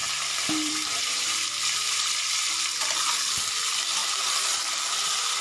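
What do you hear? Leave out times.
Potato and eggplant pieces sizzling steadily in hot mustard oil in a kadhai, just added to the tempering. A spatula clicks against the pan a few times as they are stirred.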